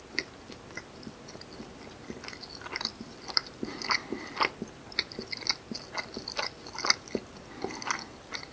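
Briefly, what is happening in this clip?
Close-miked chewing of a soft, spongy fermented rice cake (janggijitteok): wet mouth smacks and clicks at irregular intervals.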